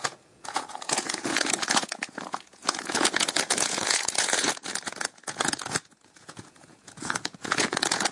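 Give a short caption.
Foil snack bags crinkling and rustling as they are handled and torn open, in bursts with short pauses.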